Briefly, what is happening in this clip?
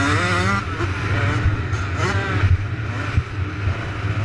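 Motocross bike engine heard close up from on the bike, revving hard and dropping back again and again as the rider works the throttle and gears round a dirt track. Heavy wind buffets the microphone, with occasional sharp thumps.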